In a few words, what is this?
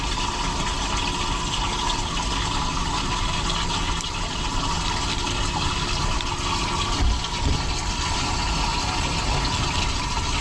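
running water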